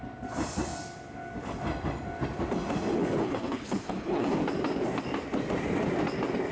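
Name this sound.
train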